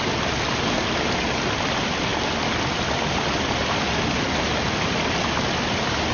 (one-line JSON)
{"title": "Black Apple Creek, Bentonville, Arkansas, USA - Black Apple Creek", "date": "2022-04-23 14:11:00", "description": "Recording of Black Apple Creek and two mountain bikes crossing creek where trail passes through it.", "latitude": "36.39", "longitude": "-94.21", "altitude": "386", "timezone": "America/Chicago"}